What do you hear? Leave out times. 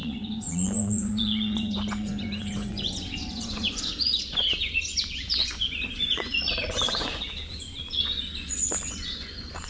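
Small birds chirping and calling over steady outdoor background noise, with a few knocks and rustles.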